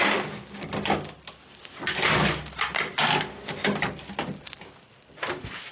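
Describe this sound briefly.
Knocking, clattering and scraping of a washing machine's metal and plastic panels and parts being handled.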